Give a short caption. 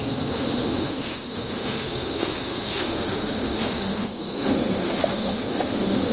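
A steady, high-pitched chorus of insects buzzing in the forest.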